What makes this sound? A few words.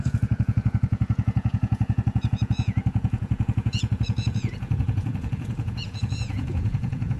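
motorcycle engine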